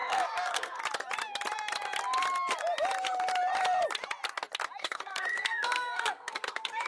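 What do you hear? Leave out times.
Sideline spectators cheering loudly for a goal, many voices shouting and screaming at once.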